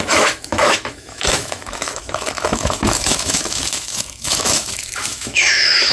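Clear plastic shrink-wrap crinkling and tearing as it is stripped off a sealed trading-card box, with irregular crackles and rustles and a brief squeak near the end.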